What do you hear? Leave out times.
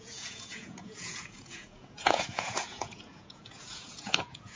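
Fingers squeezing and crumbling damp naphthalene (mothball) powder mixed with kerosene in a bowl.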